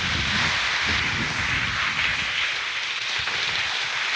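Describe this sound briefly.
Wind rushing over the camera's microphone during a wind-powered ski run under an UpSki canopy.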